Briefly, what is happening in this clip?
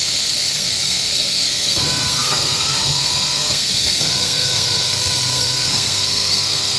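Bottle rinsing and filling monoblock running, with a loud, steady hiss throughout.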